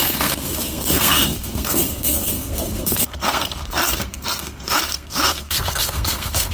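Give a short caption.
Plastic conduit and electrical cable rubbing and scraping as they are dragged over gravel and grass and a cable is worked into corrugated plastic conduit, in a run of short, uneven scrapes.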